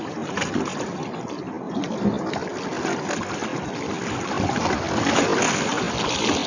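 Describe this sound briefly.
Small waves lapping and trickling at the water's edge.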